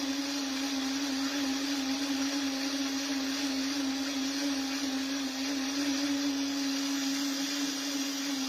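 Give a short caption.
Countertop blender blending fruit, chia seeds and coconut water into juice.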